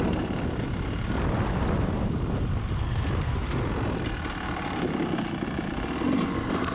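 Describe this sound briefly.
Dirt bike engine running at low speed on a rough trail, the revs rising and falling with the throttle.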